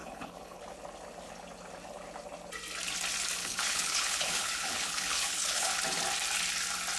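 Chulpe corn kernels frying in hot oil in an aluminium pot, a steady sizzling hiss. It is muffled under the lid at first, then turns suddenly louder and brighter about two and a half seconds in, when the pot is uncovered.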